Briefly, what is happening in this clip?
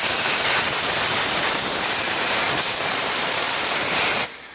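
CNC plasma cutter torch cutting steel plate.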